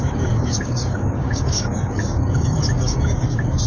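Steady low rumble of road and engine noise inside the cabin of a Hyundai Santa Fe driving at about 60 km/h.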